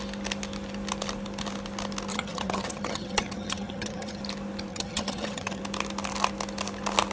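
Plastic 3x3 Rubik's cube being turned by hand: quick, irregular clicks and clacks of its layers rotating, over a faint steady hum.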